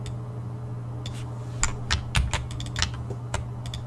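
Typing on a computer keyboard: a scattered run of irregular keystrokes starting about a second in, over a steady low hum.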